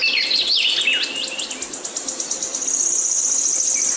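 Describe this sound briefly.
Birdsong ambience: several birds chirping and trilling.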